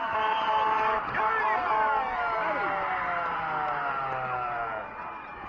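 Football crowd shouting and cheering during a play, many voices at once, falling away about four and a half seconds in.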